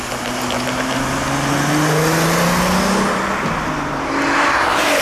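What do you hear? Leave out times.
HGP-turbocharged VW Golf V R32's 3.2-litre VR6 engine accelerating hard.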